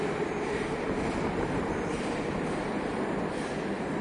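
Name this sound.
subway train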